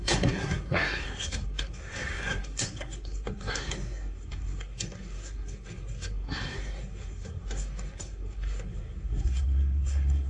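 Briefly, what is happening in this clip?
Small metallic clicks and rustling as a braided stainless flexible hose is handled and its nut hand-threaded onto a brass boiler water connection.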